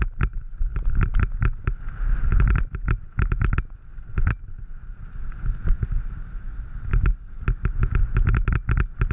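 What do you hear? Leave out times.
Mountain bike clattering over a rough gravel trail: a dense, irregular run of knocks and rattles from the bike and its camera mount jolting over stones, over a steady low rumble.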